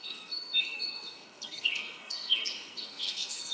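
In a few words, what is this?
bird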